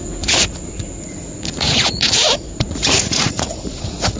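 A string of short, sharp rustling or hissing strokes at irregular intervals, with quiet between them.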